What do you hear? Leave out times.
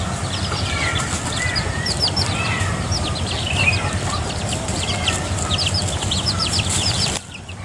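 A hen scratching through dry leaf litter, with her chicks peeping and dry leaves and twigs rustling and crackling.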